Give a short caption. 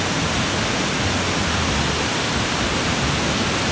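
Shiraito Falls' many thin cascades pouring down a cliff face into a pool: a steady, even rush of falling water.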